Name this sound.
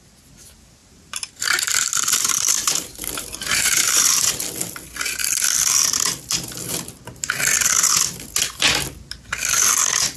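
soap cutting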